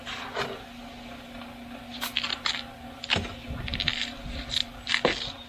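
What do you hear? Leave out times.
Steel trowel scraping and tapping against mortar and granite Belgian blocks in short, irregular strokes as the mortar along the border is trimmed and tooled. A faint steady hum runs underneath.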